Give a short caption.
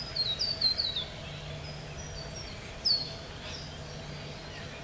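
Wild birds calling.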